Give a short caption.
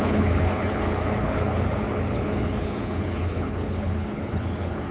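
THN-class diesel multiple unit pulling away, its diesel engines and running gear giving a steady low drone that fades steadily as the train recedes.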